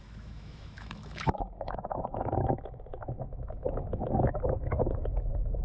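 Camera plunging under the surface of clear spring water about one and a half seconds in. The sound turns muffled and dull, with underwater sloshing, gurgling and crackling that grows louder.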